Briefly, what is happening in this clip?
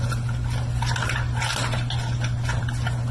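An American Bully eating raw meat and chicken from a stainless steel bowl.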